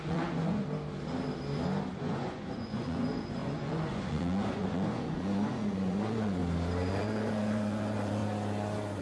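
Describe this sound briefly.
Race-built drift car engines idling and revving hard, the pitch rising and falling in repeated throttle blips.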